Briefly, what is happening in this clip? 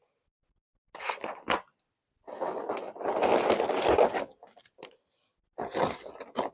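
Intermittent crinkling, tearing and scraping from balloon decorations being handled by hand, with a few sharp clicks in between.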